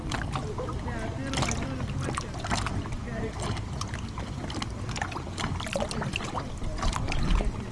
Palūšė, Lithuania, a soundscape
on the footbridge